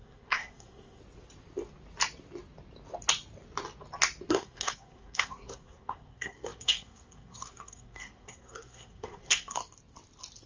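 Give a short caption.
Close-up chewing and biting on a chicken wing.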